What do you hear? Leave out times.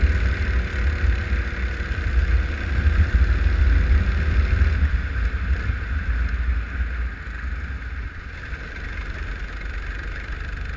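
Go-kart engine running at racing revs, its pitch rising and falling with the throttle, under heavy wind buffeting on the microphone.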